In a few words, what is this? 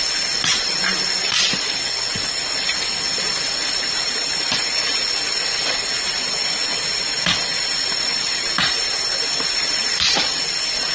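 bamboo chopping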